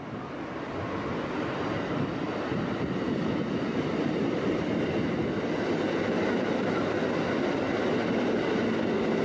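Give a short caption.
CTA 7000 Series 'L' train running along the rails.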